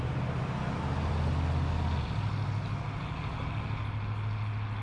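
The 350 cubic-inch V8 of a 1958 Chevrolet Apache pickup pulls the truck away under throttle. Its deep engine note steps down about two seconds in, then holds steady.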